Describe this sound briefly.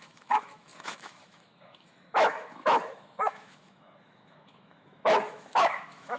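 Rottweiler barking repeatedly while straining on its leash.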